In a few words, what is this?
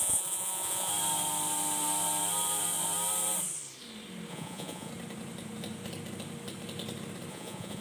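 brush cutter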